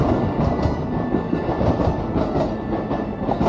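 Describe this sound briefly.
E233-series electric commuter train running past, its wheels clicking over the rail joints, gradually fading as it moves away.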